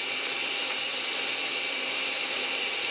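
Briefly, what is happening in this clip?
Electric forge blower running steadily, a motor whine over rushing air, blowing a charcoal fire to heat a knife blade.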